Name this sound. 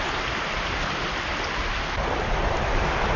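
river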